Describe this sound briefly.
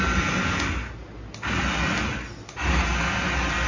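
Small electric gear motors of a toy remote-control excavator whirring as the joystick remote moves its arm, in three runs with short pauses between, the last one the longest.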